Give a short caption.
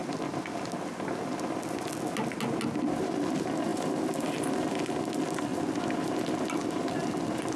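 Egg bread cooking in the hot metal moulds of an egg bread machine: a steady sizzle, with a few sharp clicks scattered through it.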